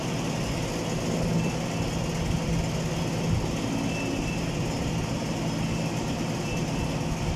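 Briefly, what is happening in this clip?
Steady low mechanical hum of a running motor.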